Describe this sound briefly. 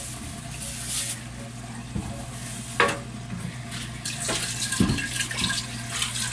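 Whirlpool Intellicarga top-load washing machine draining before its spin: the drain pump hums steadily as water runs out, with scattered knocks and clicks.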